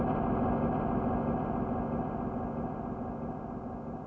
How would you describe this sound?
Sound effects > Other
the voice of hell
this is what you hear when you enter hell.
abyss, voice